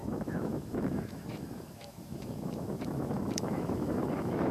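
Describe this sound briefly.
Indistinct voices over a steady outdoor noise.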